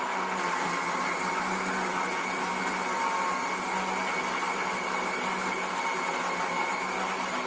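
Electric mixer grinder running steadily with an even motor whine, grinding green chutney of green chillies, ginger, garlic, coriander leaves and curd.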